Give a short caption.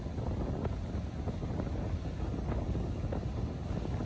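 Strong storm wind buffeting the microphone, a heavy low rumble over the wash of rough, breaking surf.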